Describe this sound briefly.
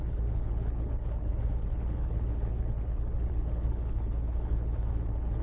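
Semi truck's diesel engine and road noise droning steadily inside the cab while driving at a constant pace, with no change in engine speed.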